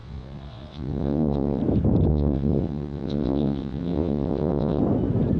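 Swells of rustling, handling noise, with a few faint clicks, as the landed RC helicopter is picked up and carried; the rotor is not running.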